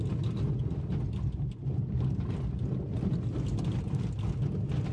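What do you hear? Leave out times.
Road noise inside a moving car's cabin: a steady low rumble of tyres and engine with frequent small rattles and knocks.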